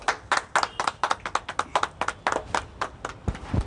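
A small group of people clapping their hands: quick, uneven claps, a few each second. A couple of low thumps come near the end.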